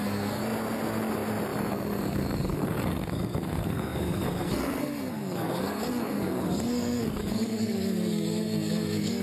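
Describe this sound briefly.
Quadcopter's electric motors and propellers heard close up from its onboard camera: a loud, steady buzzing hum over a rush of propeller wash.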